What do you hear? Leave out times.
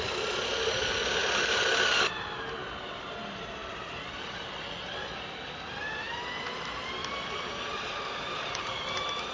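The small electric motor of a Playmobil RC freight locomotive (set 5258) whines as the train runs along plastic track. Its pitch rises and falls slowly as the speed changes.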